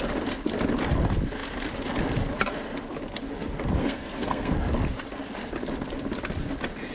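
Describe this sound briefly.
Off-road bicycle ridden fast over a rough dirt course: steady wind noise and rumble with irregular thuds and rattles from the bike over bumps.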